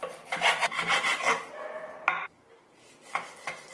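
Kitchen knife sawing through pork skin and fat on a wooden cutting board: a rasping run of strokes in the first second and a half, then one sharp knock of the blade on the board. A few lighter chops follow near the end.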